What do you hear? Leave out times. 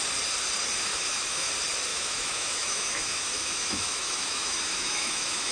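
Forest insects buzzing in a steady high chorus over an even hiss.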